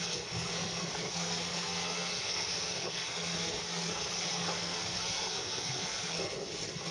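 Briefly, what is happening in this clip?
Fiberpac 370B brash baler at work on a forestry machine: the diesel engine and hydraulics run steadily as the crane feeds brash into the baler. A low hum drops out and comes back several times.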